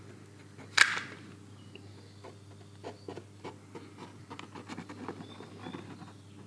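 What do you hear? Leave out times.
Plastic mixing-nozzle tip of a two-part adhesive cartridge scratching and dabbing along a crack in a plastic bumper, giving many faint ticks and scrapes.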